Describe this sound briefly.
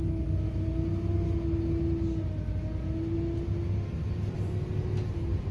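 Volvo B7RLE single-deck bus heard from inside the passenger saloon while driving: a steady low engine rumble with a clear whine over it. The whine holds steady.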